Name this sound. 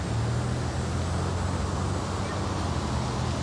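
engine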